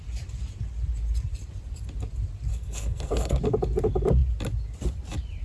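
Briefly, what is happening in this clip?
Hands working corrugated cardboard, string and a thin bamboo stick: irregular rubbing and scraping with scattered light clicks and taps, over a low background rumble.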